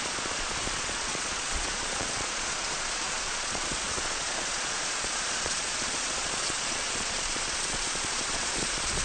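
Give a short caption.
Steady rain falling on a lawn and a paved street.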